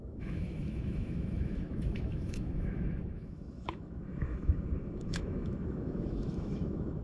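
A few light clicks and rattles from a spinning rod and reel being handled, over a steady low rumble.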